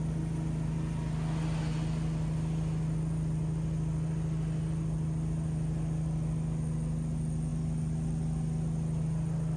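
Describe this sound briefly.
Kenworth truck's diesel engine running at a steady note, heard inside the cab.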